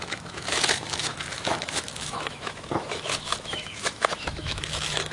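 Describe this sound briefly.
Hook-and-loop (Velcro) straps being pressed down and pulled snug to fasten a padded back pad onto a paramotor frame: an irregular run of short crackling rasps and rustles.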